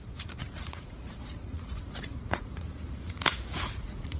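Slime being handled, giving scattered small crackling pops and clicks, the loudest about three and a half seconds in.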